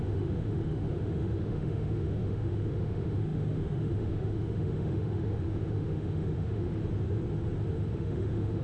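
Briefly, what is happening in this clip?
Steady cockpit noise of a Cessna Citation Mustang light jet in flight: a dense low rumble of airflow and its twin Pratt & Whitney PW615F turbofans.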